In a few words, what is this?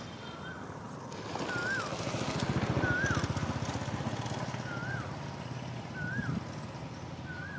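bird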